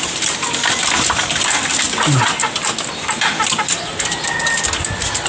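Irregular sharp clicks and light scratches, many to the second, from junglefowl pecking and scratching among gravel and debris.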